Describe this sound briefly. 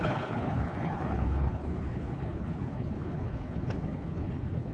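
Steady traffic noise of a city street.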